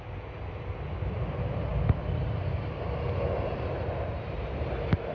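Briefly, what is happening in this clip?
British Airways Boeing 777-300ER on low final approach, its twin GE90 turbofans making a rumbling jet noise that grows steadily louder as it comes overhead.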